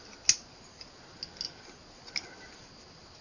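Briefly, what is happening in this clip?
An old metal plier-like gripping tool being worked open and shut by hand, its jaws and pivot giving a few sharp metallic clicks.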